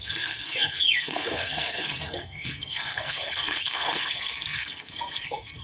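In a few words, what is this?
water pouring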